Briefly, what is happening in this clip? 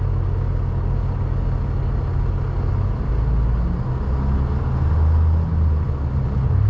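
Semi truck's diesel engine idling: a steady low rumble that shifts a little in pitch and level.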